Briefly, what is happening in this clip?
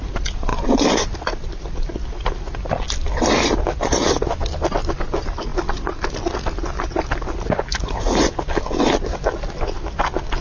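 Close-miked chewing and eating of rice dishes: wet mouth noises and short crunchy clicks, with a wooden spoon scooping in a ceramic bowl.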